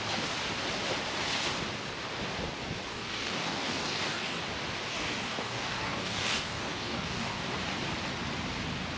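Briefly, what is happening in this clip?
Wind buffeting the microphone over the rush of sea water along the hull of a moving ship, a loud, steady roar of noise. A faint low hum runs beneath it.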